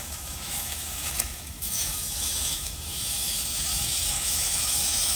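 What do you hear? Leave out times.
Steaks frying on a hot flat griddle over a portable gas stove.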